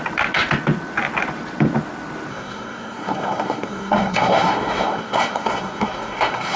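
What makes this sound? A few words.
handling noise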